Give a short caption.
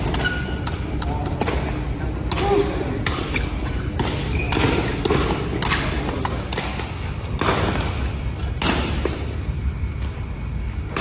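Sepak takraw balls being kicked and bouncing off the floor and rebound nets again and again.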